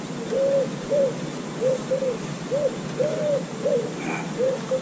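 Wood pigeon cooing: repeated low, soft five-note phrases with a longer second note, about two notes a second, starting about half a second in.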